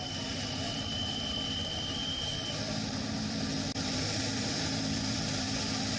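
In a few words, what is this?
vehicle engine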